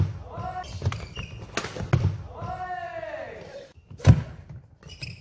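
Badminton rally in a large hall: sharp racket strikes on the shuttlecock, starting with a jump smash, among shoe squeaks and footfalls on the wooden court. The loudest strike comes about four seconds in.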